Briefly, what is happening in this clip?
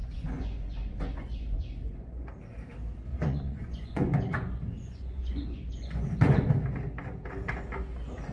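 Hard plastic clicking, creaking and knocking as the white RO membrane housing of a water purifier is unscrewed and handled by hand.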